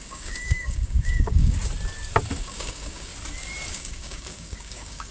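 A bird repeats a short, arched, whistle-like note several times over a steady high insect hiss. Soft knocks and a low rumble of water and handling come about one and a half seconds in as a fish-trap line is hauled up beside a wooden boat.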